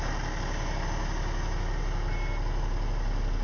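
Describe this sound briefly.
Cummins diesel engine of a 2013 Volvo VNL day cab tractor idling steadily, with a few sudden dips in level.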